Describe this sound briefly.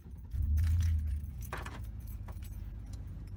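Keys jangling on a keychain at the ignition of a GMC pickup.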